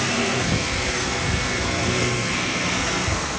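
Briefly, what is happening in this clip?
A motor vehicle passing by.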